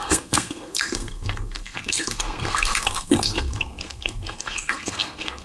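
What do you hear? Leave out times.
Close-miked eating sounds: chewing and biting into a meal of fufu, palm nut soup and barbecued turkey wings, with many irregular sharp mouth clicks and snaps.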